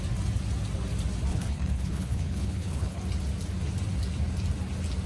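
Steady rain falling, with scattered drops ticking on surfaces close by over an even hiss and a steady low rumble underneath.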